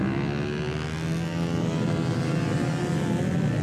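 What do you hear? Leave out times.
Drag-racing motorcycle engines revving hard, their pitch rising and falling again and again.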